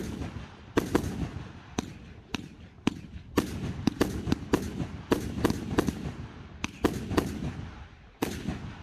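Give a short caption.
Fireworks going off.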